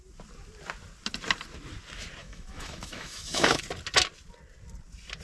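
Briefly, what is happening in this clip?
Scattered clinks and knocks of metal cooking pots being handled and set down on the ground, with plant stalks being broken and dropped into a pot.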